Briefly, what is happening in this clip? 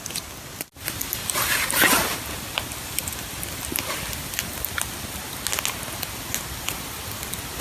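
Irregular sharp ticks and crackles over quiet outdoor ambience.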